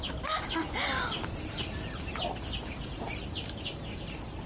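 Free-ranging chickens clucking, with a few short calls about half a second to a second in and faint chirps scattered through the rest.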